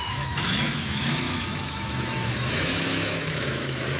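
Monster truck's engine running loud and revving up and down as the truck drives off.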